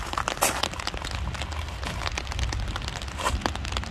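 Light rain ticking irregularly on an umbrella overhead, with a low steady rumble underneath.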